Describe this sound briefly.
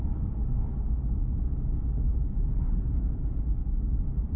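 Steady low road and wind noise of a car cruising at highway speed, unchanging throughout.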